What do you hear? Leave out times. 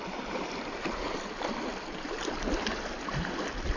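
Clear, shallow trout river running and gurgling.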